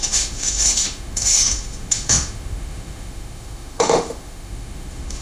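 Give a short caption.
A spatula stirring dry penne and fusilli through curry sauce in a stainless steel pan: irregular scraping and rattling of pasta against the pan.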